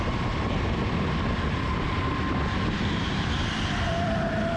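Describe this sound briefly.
Racing kart engine running hard, its pitch rising and falling repeatedly as the kart speeds up and slows, over a steady rush of noise.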